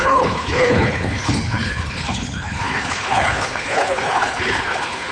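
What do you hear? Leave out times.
A basketball dribbled on a hardwood gym floor during play, with the voices of players, coaches and spectators calling out over it in the gym.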